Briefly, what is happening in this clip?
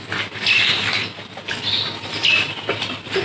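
Small birds chirping now and then, short high calls at irregular intervals, over light rustling and faint taps.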